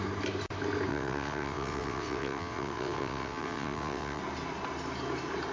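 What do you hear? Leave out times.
Milling machine running, its milling cutter boring into steel plate to mill out a broken drill tip, with a harsh grinding cut over a steady motor hum.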